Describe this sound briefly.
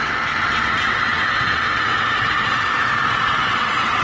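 HO scale model diesel locomotives running along the track, giving a steady mechanical whine that shifts slowly in pitch.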